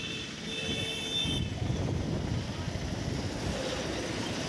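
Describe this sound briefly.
Vehicle running along the road.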